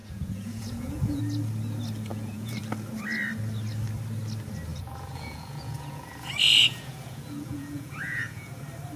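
Outdoor ambience: a steady low hum with a few short, high chirping calls, the loudest about six and a half seconds in.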